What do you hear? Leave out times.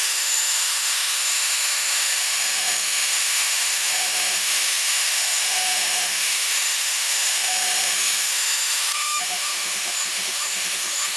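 Angle grinder starting up and running at a steady high whine while its disc grinds scalloped facets into the rim of a wooden bowl.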